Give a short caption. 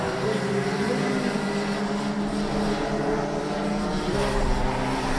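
Several Rotax 125 two-stroke kart engines running at race speed, their notes rising and falling in pitch as the karts accelerate and lift off through the corners.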